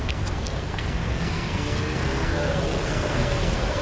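Street traffic: a steady rumble of passing vehicles, with one engine's pitch slowly rising in the second half.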